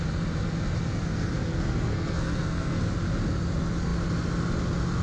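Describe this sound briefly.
Kawasaki Z650's parallel-twin engine running under way, heard from the rider's position.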